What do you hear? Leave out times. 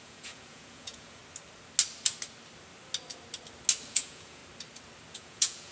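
Hand tool on a long socket extension working the bolts of a Pajero's transfer case from below.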